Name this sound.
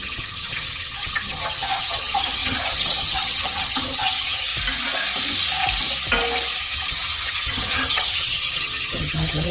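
frying food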